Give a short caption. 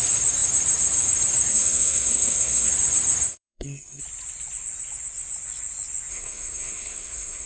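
Insects chirring in a high, steady, slightly pulsing drone.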